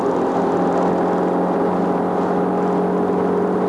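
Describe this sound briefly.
Competition car engine heard from inside the cabin, pulling under load.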